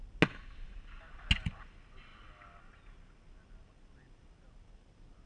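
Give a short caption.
Fireworks going off.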